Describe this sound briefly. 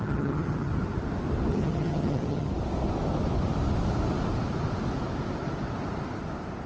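Ocean surf breaking and washing up a beach.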